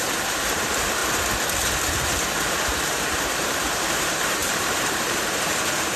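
Steady rain falling, an even hiss, with a few low thumps in the first couple of seconds.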